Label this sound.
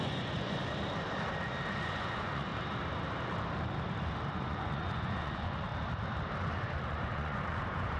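jet engine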